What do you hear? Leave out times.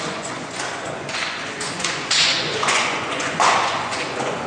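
Players slapping hands in a post-game handshake line in a sports hall: a few sharp slaps.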